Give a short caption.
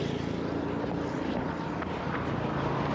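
Road traffic passing close by.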